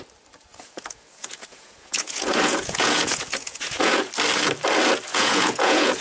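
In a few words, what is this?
pocket chainsaw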